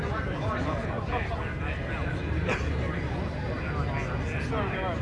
Brands Hatch Circuits Ltd, Brands Hatch Road, Fawkham, Longfield, United Kingdom - World Superbikes 2000 ... Superpole (cont) ...
World Superbikes 2000 ... Superpole (contd) ... one point stereo mic to minidisk ...